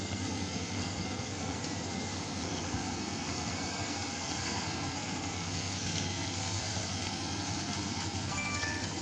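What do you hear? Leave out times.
Rice combine harvester running steadily as it harvests, a constant low engine hum with an even mechanical hiss over it.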